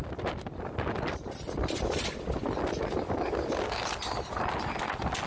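Wind rushing and buffeting over the microphone on the open deck of a small ferry under way, with the wash of choppy water around the hull underneath.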